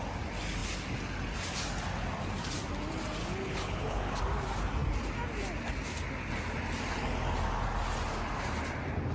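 Steady outdoor traffic noise with a low rumble, faint indistinct voices and a few light knocks.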